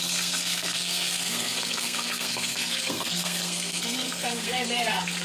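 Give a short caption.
Whole fish deep-frying in hot oil in a wok: a loud, steady sizzling hiss of bubbling oil, as more fish are laid into the pan.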